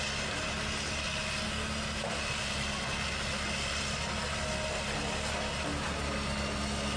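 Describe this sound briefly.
Liebherr 934 demolition excavator's diesel engine running steadily as the machine swings and works its grab.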